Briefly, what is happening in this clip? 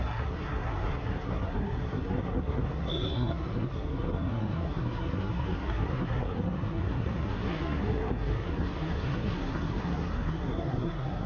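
Steady road noise from a car driving along a highway: tyre and wind noise with an engine hum that drifts slowly in pitch.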